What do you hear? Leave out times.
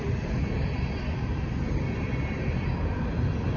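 Empty coal hopper cars rolling past at speed, a steady, loud rumble of wheels on rail.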